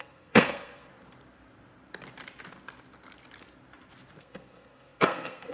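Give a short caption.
A deck of tarot cards being shuffled by hand. There are three loud, sudden rushes of cards, each dying away quickly.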